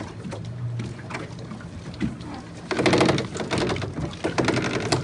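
Anchor chain rattling and clinking as it is hauled up by hand over a small boat's bow, starting about three seconds in after quieter rope-handling sounds.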